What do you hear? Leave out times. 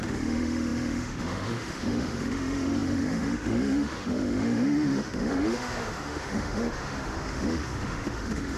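Dirt bike engine under way on a trail ride, its pitch rising and falling over and over with the throttle.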